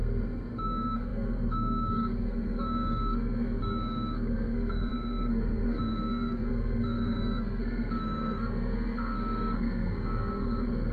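Caterpillar wheel loader backing up: its reverse alarm beeps about once a second, starting about half a second in, over the steady running of its diesel engine.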